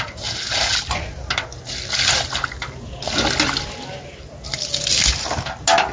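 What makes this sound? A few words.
water splashing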